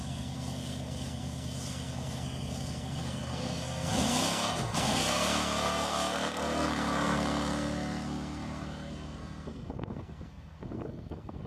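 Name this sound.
race car engine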